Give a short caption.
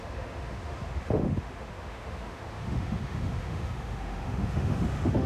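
City road traffic.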